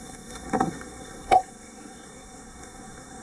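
Knocks in a small fishing boat: a few soft knocks about half a second in, then one sharp, loud knock with a brief ring, over a faint background hiss.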